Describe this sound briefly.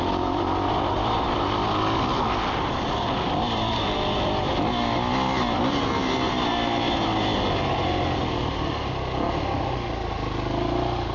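Dirt bike engine running under load as it is ridden, its pitch rising and falling again and again as the throttle is opened and closed.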